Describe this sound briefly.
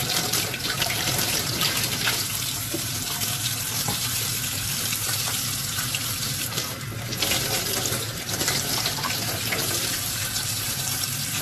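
Kitchen tap running into a stainless steel sink as a bell pepper is rinsed under it by hand.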